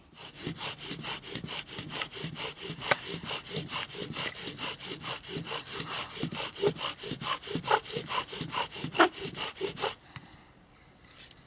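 Bow drill: a wooden spindle, spun by a paracord-strung bow, grinding in a wooden hearth board to make a friction fire. Quick, even back-and-forth strokes, about four to five a second, stop suddenly about nine and a half seconds in.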